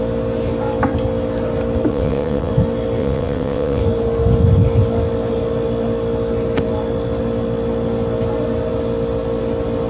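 Steady mechanical hum from an unseen machine, with a few faint clicks and a brief low rumble about four and a half seconds in.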